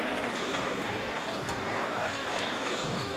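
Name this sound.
basketball bounce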